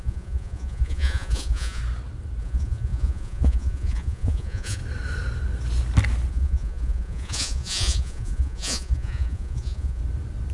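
A steady low rumble with a few short breaths and gasps scattered through it, and a single sharp click about five and a half seconds in.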